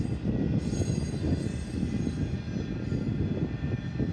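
Empty spine cars of a freight train rolling past, a steady loud rumble of wheels on rail, with faint thin high tones above it.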